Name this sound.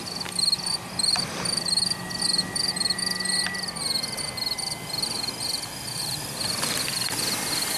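crickets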